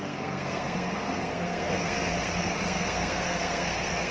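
Bus engine and road noise heard from inside the cab of a moving bus: a loud, steady drone with a low hum over an even rushing noise.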